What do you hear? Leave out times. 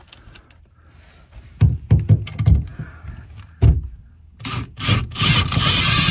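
A few thumps and knocks as the screw and cordless drill are set against the sofa's metal frame.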